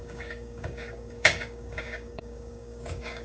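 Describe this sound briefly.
Kitchen knife cutting onions: irregular sharp taps of the blade.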